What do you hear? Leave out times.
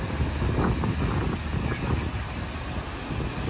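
Outdoor harbour ambience: wind buffeting the microphone over indistinct background voices.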